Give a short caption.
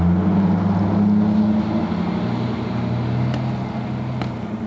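A motor engine running steadily.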